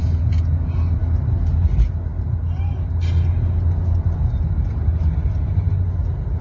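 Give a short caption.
Steady low road rumble of a car cruising on a highway, heard from inside the cabin: engine and tyre noise, with a few brief faint clicks.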